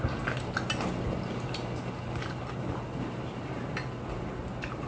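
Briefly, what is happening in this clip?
Eating seeded grapes: irregular small clicks and mouth noises from chewing and from grapes being picked off the bunch, over a steady low hum.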